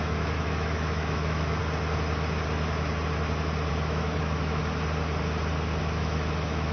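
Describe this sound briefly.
Watermaster amphibious dredger's engine and dredge pump running steadily under load, a constant low drone with a steady hum.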